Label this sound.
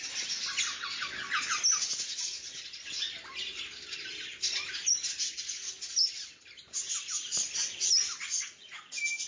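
parrot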